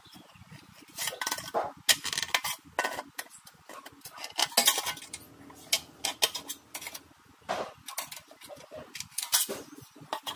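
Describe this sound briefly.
Aviation tin snips cutting thin lightweight steel C-channel, with sharp metallic clinks and snips of the sheet as the pieces are handled. The sounds come in short irregular bursts with pauses between.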